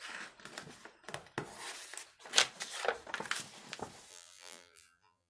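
Paper rustling and crinkling as a page of a picture book is turned, a run of handling noises with a few sharper snaps of the page, stopping near the end.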